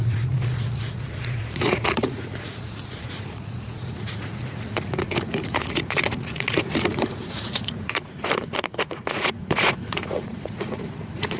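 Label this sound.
rustling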